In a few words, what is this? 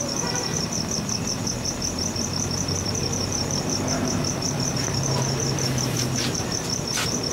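cricket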